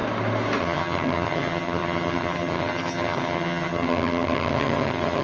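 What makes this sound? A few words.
excavator engine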